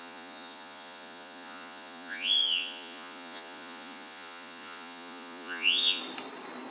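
Infant macaque crying twice, each a short high whistle-like call that rises sharply and then holds. Behind it runs a steady high insect drone.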